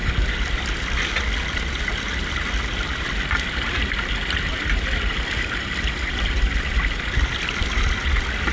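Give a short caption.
Shallow stony burn running: a faint, steady rush of water over stones, with a few faint ticks.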